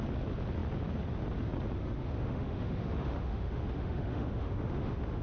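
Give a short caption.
Steady rumble and hiss of a car driving at expressway speed on a rain-wet road, tyre and wind noise, with wind on the microphone.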